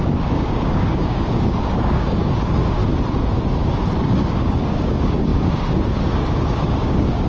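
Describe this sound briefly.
Steady road and wind noise from a car being driven, with wind buffeting the microphone.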